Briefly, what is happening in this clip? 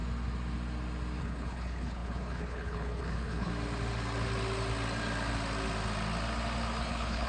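Case 445 skid steer loader's diesel engine running as the machine drives over gravel.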